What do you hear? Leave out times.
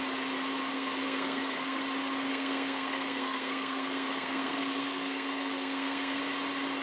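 Electric blender motor pulsed in bursts, blending dates with milk and cream.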